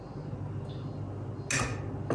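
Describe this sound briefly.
Metal spoon clinking against a glass jar and the filter basket as ground coffee is scooped and tipped into a paper filter: a handful of sharp clinks.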